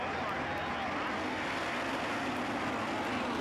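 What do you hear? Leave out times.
A pack of IMCA Hobby Stock cars running on a dirt oval, their V8 engines rising and falling in pitch as they pass through the turns, with crowd voices close by.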